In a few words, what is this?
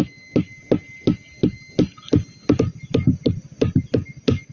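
palm stalk beating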